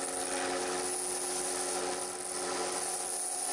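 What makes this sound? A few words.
belt sander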